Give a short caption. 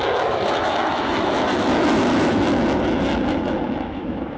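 Eurofighter Typhoon's twin EJ200 turbofans passing overhead in a display, a loud rushing jet roar with a crackle.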